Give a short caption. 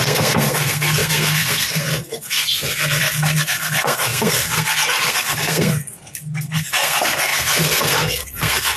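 Snap-off cutter blade drawn through a styrofoam (expanded polystyrene) sheet: a scratchy rubbing and squeaking in long strokes, broken by short pauses between cuts.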